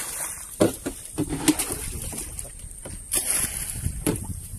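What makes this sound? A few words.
boat paddle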